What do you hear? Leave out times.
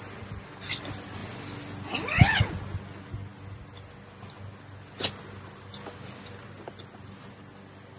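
Steady high-pitched chirring of insects throughout, with scattered soft knocks and rustles of portable folding solar panels being taken out of their carrying cases and unfolded on the grass.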